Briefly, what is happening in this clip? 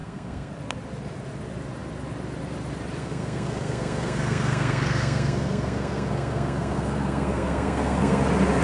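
A motor vehicle passing by.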